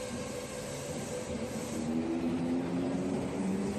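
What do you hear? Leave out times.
Subway train pulling out of a station platform.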